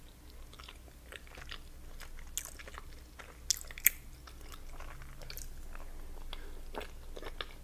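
Close-miked ASMR eating sounds of a person biting and chewing soft boiled dumplings, a run of small mouth clicks with two sharper ones about three and a half seconds in.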